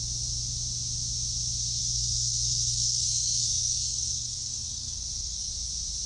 Soundscapes > Nature
Cicadas: Small Creek
Brood XIV of 17 year cicadas emerged on 19 May 2025 in the Bluegrass region of central Kentucky, USA. It was a few days before they began singing. Over the course of about 2 weeks, the singing increased, and was at its peak in the afternoons. At first each insect was swelling at his own rate, but over the course of several days, the swelling became synchronized. This recording was made on 4 June 2025, beginning at 16:29 in a wooded area near a small creek. Temperature was about 30.5 degrees Celsius. Very little wind. In addition tot he cicadas, you may hear a distant lawn mower, an occasional flyby of a single engine prop plane, ands occasional birds- a woodpecker and a mourning dove. Microphone was a Joesphson C700S. MS output was encoded to LR stereo in post. Field recorder was a Sound Devices MixPre 10-2.
field-recording, insects, MS-recording, nature, summer